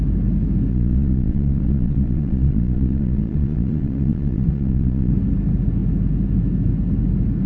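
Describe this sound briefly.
Steady cabin noise of a Boeing 737-700 on approach, heard from inside the cabin behind the wing: an even low rumble from its CFM56-7B engines and the airflow, with a faint steady whine above it.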